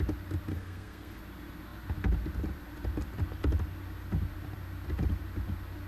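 Computer keyboard keys clicking in irregular keystrokes as code is typed, over a steady low hum.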